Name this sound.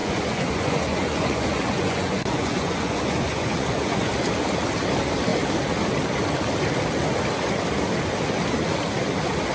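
stream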